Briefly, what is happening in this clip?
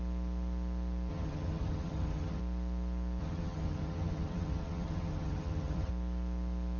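Steady electrical mains hum, buzzy with many overtones, over a constant hiss, unchanging throughout with no other sound.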